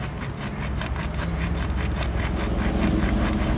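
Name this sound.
hammer on metal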